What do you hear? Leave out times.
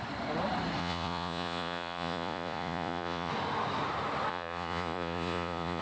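Street traffic going by, growing louder as a vehicle draws near.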